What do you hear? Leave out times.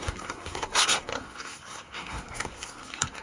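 Hands working a wet marinade into raw rabbit carcasses on a wooden board, with scattered squelches, pats and small clicks.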